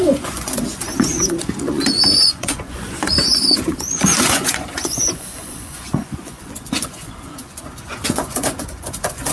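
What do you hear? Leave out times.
Pigeons cooing in a loft, low wavering coos carrying on throughout.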